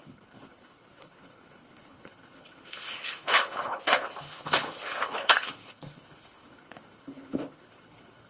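Sheets of paper being handled and slid across a desktop: a loud rustling that starts about two and a half seconds in and lasts about three seconds, followed by a few softer scattered sounds.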